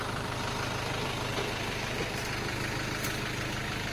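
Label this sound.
engine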